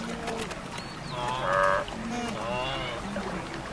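A herd of wildebeest and zebras calling at a watering place: a run of low grunts under a few louder, higher calls that waver in pitch, the loudest about two seconds in.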